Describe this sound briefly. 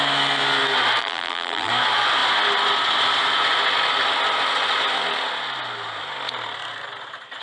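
Polaris snowmobile engine running under load as it tows a wooden beam drag along the trail, its pitch dipping and recovering a few times.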